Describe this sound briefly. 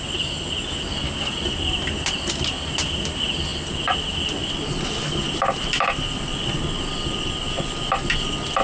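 Steady high-pitched chirring of insects, with scattered sharp clicks and taps, several in quick clusters.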